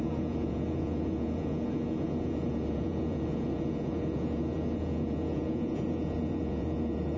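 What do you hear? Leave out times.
Airliner cabin noise heard from inside the cabin: a steady drone of engines and rushing air, with a low rumble and a constant hum, no change in pitch.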